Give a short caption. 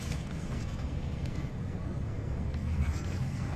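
Glossy pages of a large book being turned by hand, a few short rustles and crackles, over a steady low rumble.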